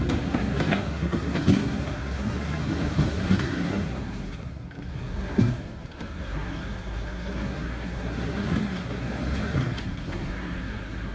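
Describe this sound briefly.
Kubota machine's engine running under varying load, its pitch rising and falling, with a few sharp knocks.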